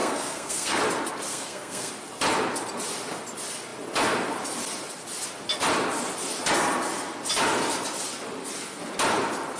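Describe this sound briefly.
Closed-die forging hammer striking red-hot steel table-knife blanks in its dies.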